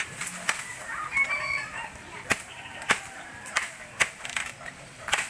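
A bolo chopping into bamboo culms: about eight sharp, irregularly spaced chops.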